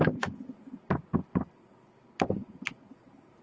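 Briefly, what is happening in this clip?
Clear acrylic stamp block tapped onto an ink pad and pressed onto cardstock on a table. A string of sharp taps and knocks.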